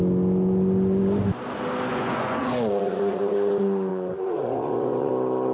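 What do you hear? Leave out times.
Ford Focus ST's turbocharged 2.0-litre four-cylinder running through a Stainless Works 3-inch stainless steel downpipe and exhaust under acceleration.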